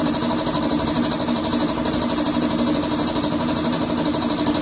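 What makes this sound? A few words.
machine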